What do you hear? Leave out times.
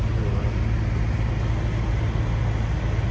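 A car driving on a rain-soaked road, heard from inside the cabin: a steady low engine hum under tyre hiss from the wet pavement.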